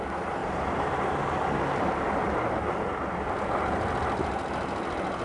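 Pickup truck driving, a steady, noisy rumble of engine and tyres.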